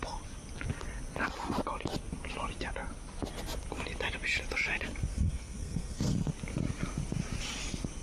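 A person whispering in short breathy stretches, with many sharp little clicks and rustles of twigs and leaves close by.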